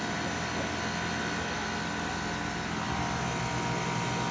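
New 3-ton Goodman split-system condensing unit running steadily just after start-up: a steady compressor hum with the outdoor fan, while the system is still stabilizing.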